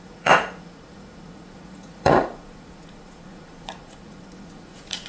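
Two sharp metallic clanks, about two seconds apart, each ringing briefly, as the aluminum bottle and tin-can parts of a homemade alcohol-stove kit are handled and knocked together. A few faint clicks follow near the end.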